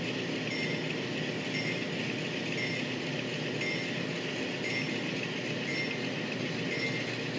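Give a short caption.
N-scale model freight train of covered hopper cars rolling along the track: a steady rushing rattle of small wheels on rail.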